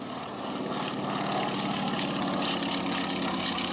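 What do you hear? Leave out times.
Radial-engined biplane flying past low, its engine and propeller running with a fast, even pulsing beat.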